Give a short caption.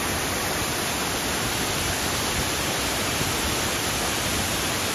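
Beaver Falls on Havasu Creek, water pouring over a series of travertine ledges in a steady, loud rush of white noise.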